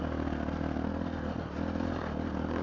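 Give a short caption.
Single-cylinder trail motorcycle engine running under load on a rough dirt track, its pitch rising and falling with the throttle, with a few sharp knocks from the ride over rough ground.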